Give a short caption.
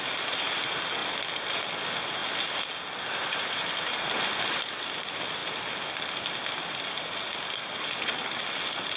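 Chicken sizzling on the wire grate over a charcoal shichirin: a steady frying hiss with scattered sharp pops and crackles.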